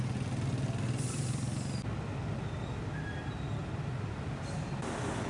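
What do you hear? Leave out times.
Truck engines idling in stalled traffic: a steady low hum that shifts at each cut.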